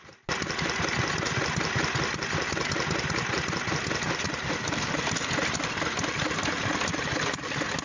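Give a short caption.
Vintage stationary engines running steadily, one after another, each a rapid even beat of firing strokes.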